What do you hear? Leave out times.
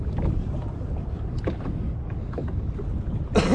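Wind rumbling on the microphone and sea water slapping against a jet ski's hull.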